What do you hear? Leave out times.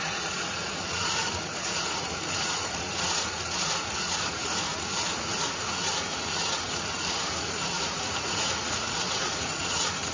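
Cable-drive die grinder spinning a single-cut burr, cutting into the aluminium port bowl of a Toyota 2JZ-VVTi cylinder head.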